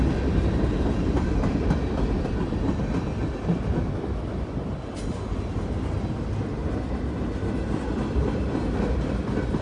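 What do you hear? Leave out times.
A mixed freight train's cars (gondola, flatcars, tank cars) rolling past at close range: a steady rumble with wheel clatter over the rails.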